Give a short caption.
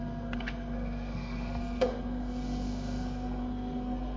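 Sharp clicks of a computer keyboard and mouse, scattered singly and in quick clusters, over a steady low hum.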